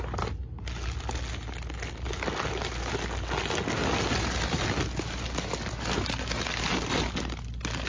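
Plastic shopping bags and plastic candy packaging crinkling and rustling as they are handled and rummaged through: a dense run of crackles with a short lull near the end.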